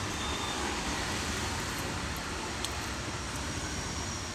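Steady low rumble of road traffic, with a few faint light clicks.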